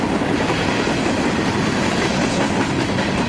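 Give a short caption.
Freight train cars rolling past at close range: a steady noise of steel wheels running on the rails, unbroken throughout.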